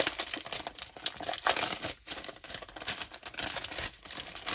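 Small clear plastic bags of diamond-painting gems crinkling and rustling as they are handled, in uneven rustles with short pauses between them.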